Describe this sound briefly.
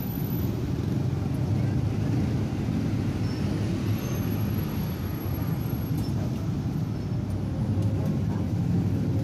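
Busy street ambience: steady road traffic from cars and motorcycles, with people's voices mixed in.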